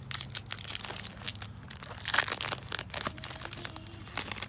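Plastic wrapper of a Topps Series 2 baseball card pack crinkling and tearing as it is opened by hand, a quick run of crackles that is loudest about two seconds in.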